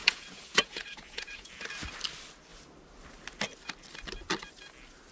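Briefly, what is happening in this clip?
Shovel digging into forest soil and dry leaf litter: scattered crunches, scrapes and knocks.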